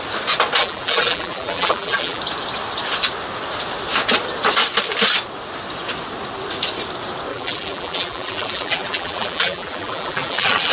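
Thin sheet-metal boiler cladding from a miniature steam locomotive being pulled off the boiler and handled: sharp scrapes and crinkly metallic clatters in several bursts, the longest and loudest near the end.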